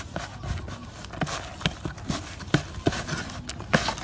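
A hand scooping and stirring a coarse, crumbly feed mixture in a plastic tub: irregular crunching and scraping with sharp clicks, a few a second.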